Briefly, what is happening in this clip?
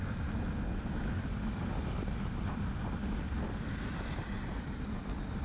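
Motorcycle riding at road speed: steady wind noise on the microphone over the engine's drone and tyre noise.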